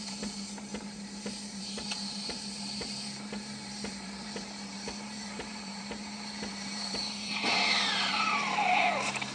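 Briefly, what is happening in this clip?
Handling sounds at a Breville espresso machine: light clicks and knocks over a steady low hum.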